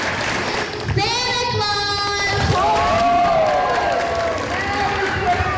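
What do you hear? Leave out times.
Audience applauding and cheering.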